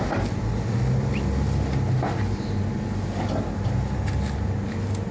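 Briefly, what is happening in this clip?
Handling of a TV stand wrapped in a woven plastic sack: two sharp knocks.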